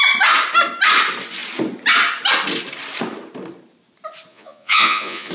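Maltipoo puppy barking at a plastic milk jug: a run of short, high-pitched barks, with a brief pause about three and a half seconds in before a few more.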